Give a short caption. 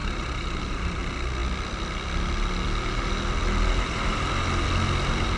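Onboard sound of a Prokart racing kart's twin four-stroke engines running in a pack.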